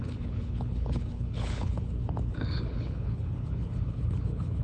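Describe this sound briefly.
A small hand garden tool scratching and scraping through potting soil, working granular fertilizer in.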